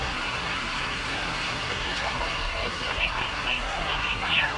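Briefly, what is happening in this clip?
Steady rumble of road traffic, with a few short, quiet voices in between.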